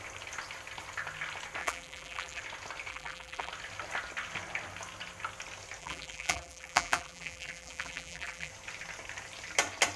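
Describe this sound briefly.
Pre-braised, spiced chicken pieces deep-frying in a wok of hot oil: a steady bubbling crackle.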